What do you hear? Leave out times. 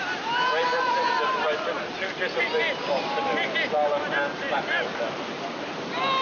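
Spectators shouting encouragement to a slalom kayaker over the steady rush of whitewater.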